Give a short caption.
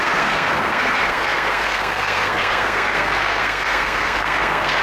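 Concert-hall audience applauding.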